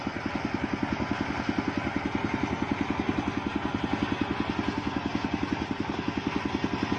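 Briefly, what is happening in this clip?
Engine-driven circular saw rig running steadily, its large blade ripping long sengon boards lengthwise, with the engine's fast even pulsing unbroken throughout.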